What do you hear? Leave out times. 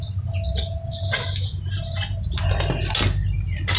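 Steel tongs clink and knock against a clay-graphite crucible as it is lifted out of a gas furnace and set down, a run of sharp metallic clicks over a steady low rumble.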